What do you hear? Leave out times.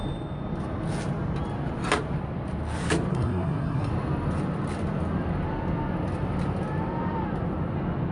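Smith-Corona Electra 110 electric typewriter running: a steady motor hum under the clicking of its mechanism.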